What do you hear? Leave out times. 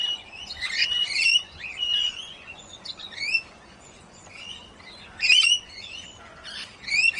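Red-rumped parrots calling.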